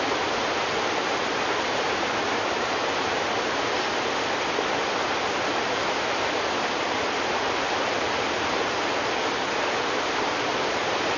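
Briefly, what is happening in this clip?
Mountain stream rushing over rocks into a pool: a steady, even rush of water.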